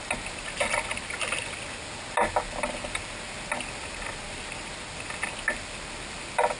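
Sharp knocks and clicks against a kayak's hull, with light water sounds, as a hooked smallmouth bass is lifted from the water and unhooked; the loudest knock comes about two seconds in.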